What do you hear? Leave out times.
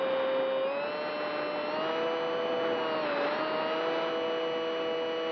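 RC model airplane's motor and propeller heard from a camera on board: a steady whine over rushing air.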